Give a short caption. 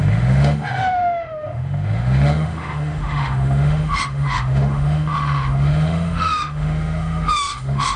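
Diesel engine of a loaded six-wheel dump truck revving up and down over and over as it struggles for grip in slippery mud.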